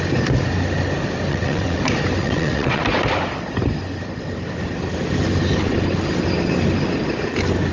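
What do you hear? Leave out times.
Steady hum of workshop machinery running.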